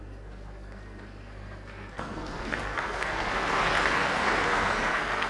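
Audience applauding in a lecture hall, light at first and then swelling sharply about one and a half seconds in, loudest near the end.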